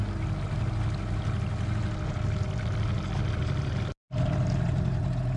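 Small outboard motor on an aluminium dinghy running steadily at trolling speed, a low even hum. The sound drops out for a split second about four seconds in, then the motor hum carries on.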